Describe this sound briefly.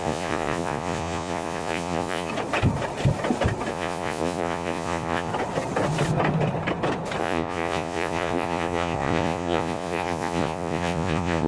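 A hammer knocking on particle board, tapping wooden strips into place.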